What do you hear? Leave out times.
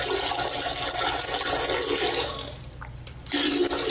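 A toilet flushing.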